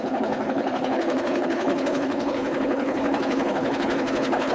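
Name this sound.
motorcycle engine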